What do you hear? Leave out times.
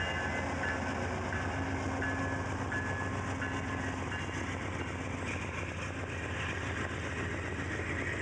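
VIA Rail passenger train passing close by.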